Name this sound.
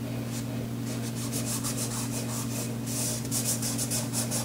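pastel on paper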